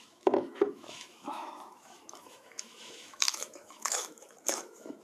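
Two sharp knocks near the start, then crisp crunching bites into a green pepper, about four bites, each a little under a second apart, from a bit past halfway, close to the microphone.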